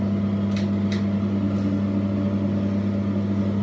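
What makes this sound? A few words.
hum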